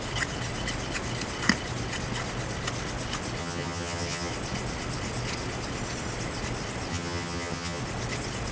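Straight razor being honed on a 1,000-grit water stone: faint, steady rubbing of the steel blade stroked back and forth across the stone, setting the bevel. A light click about one and a half seconds in.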